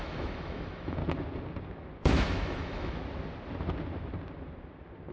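Fireworks shells exploding: a loud bang about two seconds in and a few lighter pops, each with a long rolling echo. The rumble dies away near the end.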